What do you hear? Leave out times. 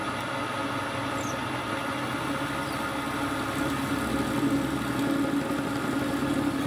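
Machine-driven 13 mm twist drill, freshly ground and point-thinned, boring a hole in a metal plate.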